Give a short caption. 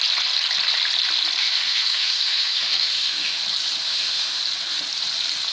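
Chopped onion sizzling steadily in hot oil in a kadhai while being stirred with a wooden spatula: the onion frying as the first stage of a masala.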